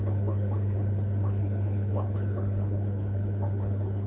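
Aquarium filter running: a steady low hum with faint watery trickling.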